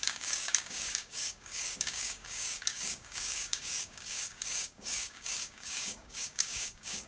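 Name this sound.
spray paint can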